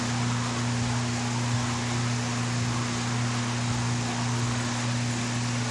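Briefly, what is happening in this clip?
Steady, loud machine drone.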